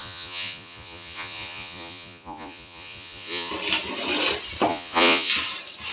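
Steel spoon stirring and scraping thick cooked semolina (upma) in a metal pan, mixing in ghee, with soft, irregular scrapes. A sharp clink of the spoon against the pan a little after five seconds is the loudest sound.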